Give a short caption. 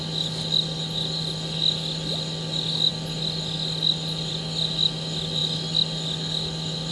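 Night insects chirping in a steady high-pitched trill.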